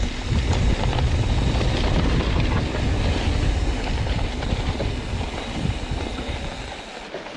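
YT Capra full-suspension mountain bike rolling fast down a dirt trail: a loud rumble of tyres on dirt with the bike rattling and clattering over bumps. It eases off about seven seconds in.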